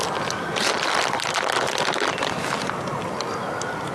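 Crinkling and rustling of a plastic bag of chocolate sweets being handled. It is a dense burst of crackles lasting about two seconds, starting about half a second in.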